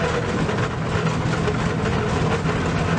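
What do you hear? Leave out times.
Vintage farm machinery running steadily, a low engine note under a fast, even mechanical rattle.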